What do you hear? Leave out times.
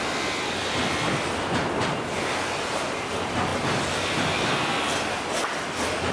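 Hand meat saw with a steel frame cutting steadily through the rib bones of a beef forequarter: continuous scraping of the blade on bone and meat with no breaks.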